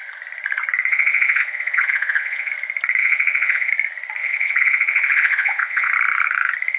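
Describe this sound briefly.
Chorus of Schlegel's green tree frogs calling in short pulsed, rattling trills, one after another.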